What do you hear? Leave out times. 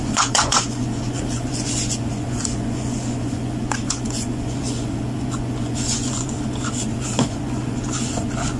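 Small plastic toy doctor-set pieces being handled, giving faint scattered clicks and taps, some in quick runs of two to four, over a steady low hum.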